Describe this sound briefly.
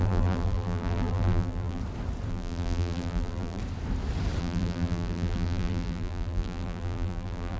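Lava fountaining from an erupting volcanic vent.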